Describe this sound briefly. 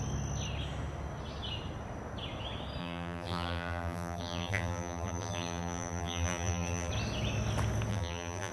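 Woodland ambience.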